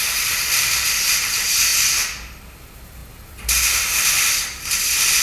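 Electric arc welding on steel: a steady sizzling crackle from the arc for about three seconds, then, after a short pause, two shorter runs of the same sound.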